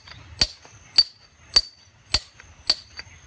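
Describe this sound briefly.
Hand hammer striking a steel chisel held against a rock boulder to cut the stone.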